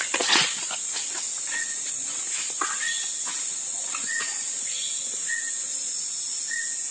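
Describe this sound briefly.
Steady high-pitched insect drone in tropical forest.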